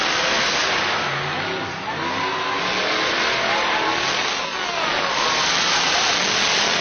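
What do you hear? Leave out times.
Monster truck engines, supercharged big-block V8s, revving hard during a race.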